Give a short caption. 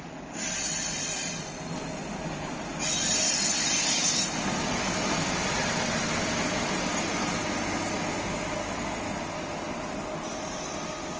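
HŽ series 1142 electric locomotive hauling passenger coaches slowly past, its wheels and running gear rumbling steadily.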